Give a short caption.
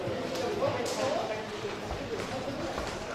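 Indistinct voices murmuring in a large hall, with scattered sharp slaps and thuds as forearms strike forearms in a Wing Chun chi sao exchange.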